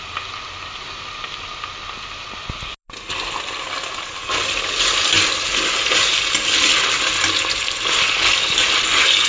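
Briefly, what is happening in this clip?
Chopped onions and vegetables sizzling in hot oil in a stainless steel pot, with a metal spoon stirring and now and then clicking against the pot.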